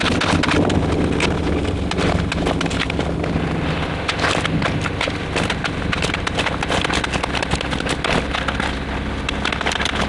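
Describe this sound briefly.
Steel shovel scraping and digging into gravelly soil, with irregular scrapes, knocks and dirt being thrown while a trench is backfilled.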